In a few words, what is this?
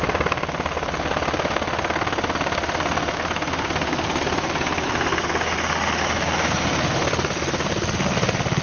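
engine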